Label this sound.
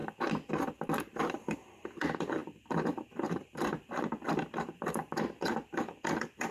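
door striker bolt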